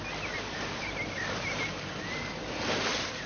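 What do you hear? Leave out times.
Water washing along the hull of a wooden sailing wherry under way, mixed with wind.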